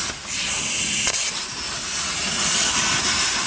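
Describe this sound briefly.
CNC plasma cutter's torch cutting 2 mm galvanized steel sheet.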